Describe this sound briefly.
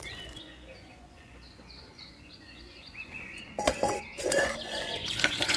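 Birds chirping in short calls several times, with scattered clicks and scrapes.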